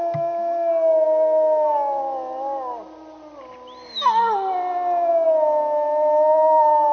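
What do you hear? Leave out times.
Several canines howling together in long, overlapping, gliding calls.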